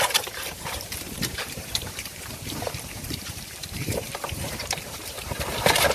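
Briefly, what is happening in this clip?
Piglets eating together from a feed basin.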